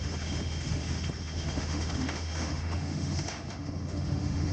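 Fishing boat's engine and net-hauling machinery running as a heavily loaded net is lifted aboard: a steady low drone with occasional knocks.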